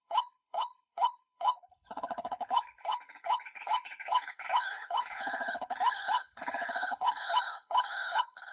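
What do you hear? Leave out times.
White-breasted waterhen (kareo padi, ruak-ruak) calling.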